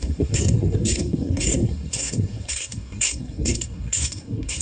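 Hand socket ratchet being swung back and forth, a short burst of ratchet clicks about twice a second, as a headlight mounting bolt is undone.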